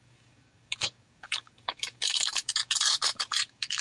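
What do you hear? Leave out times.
Foil trading-card pack being torn open, its wrapper crinkling and crackling.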